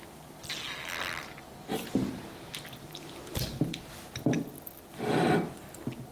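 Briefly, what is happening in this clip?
Stainless steel meat injector pushing marinade into a raw whole chicken: soft wet squishes as the plunger is pressed and the bird is handled, with a few sharp metallic clicks and taps in between.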